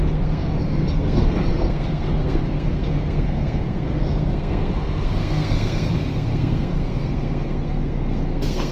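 Interior of a 1998 Jelcz 120M city bus under way: its WSK Mielec SWT 11/300/1 six-cylinder diesel runs with a steady drone, a faint rising whine about halfway through, and a hiss comes in near the end.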